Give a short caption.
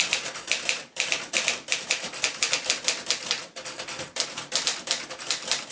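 1939 Royal Aristocrat portable typewriter being typed on at a brisk pace: a fast, uneven run of sharp key and typebar strikes.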